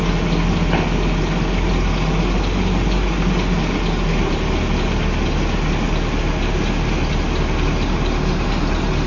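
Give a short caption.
A heavy vehicle's engine idling steadily: an even low hum that doesn't rev up or down.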